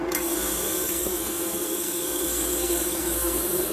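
TIG welding torch hissing as a tack weld is made on a GTP inverter welder set to cold-weld mode. The hiss starts suddenly about a third of a second in and holds steady, over a low steady hum.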